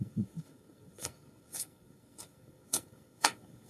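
A deck of oracle cards being shuffled by hand for a reading: a few soft handling knocks, then a run of faint, sharp card clicks about every half second.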